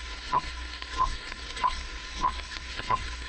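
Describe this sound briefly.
Film-leader countdown beeps.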